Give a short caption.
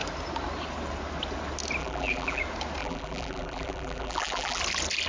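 Hands working opened freshwater mussels and their pearls: scattered small clicks and taps of pearls and shell.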